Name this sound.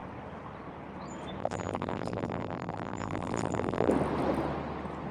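water splashing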